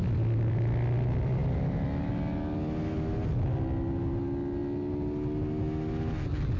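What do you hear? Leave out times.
Pit bike's single-cylinder four-stroke engine heard from on board at racing speed, winding up through the gears and falling back several times as it brakes into corners and accelerates out. A constant rush of wind noise runs under it.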